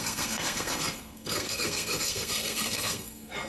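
Steel wire brush scrubbing the aluminium lid of an old Marmicoc pressure cooker back and forth, a fast scratchy rasping to clean the metal, with short breaks about a second and a half and three seconds in.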